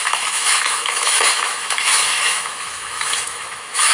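Footsteps crunching through dry fallen leaves in a string of uneven steps, with the loudest crunch near the end.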